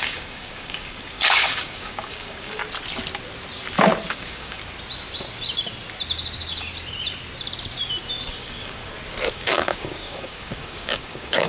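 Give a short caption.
Birds chirping throughout, with about a dozen sharp knocks and clicks scattered through it as a knife cuts into pumpkins on a wooden stump.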